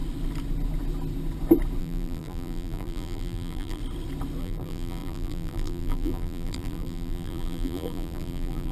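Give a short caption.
A boat's small outboard motor running steadily at low speed, with a few sharp knocks against the boat scattered through it.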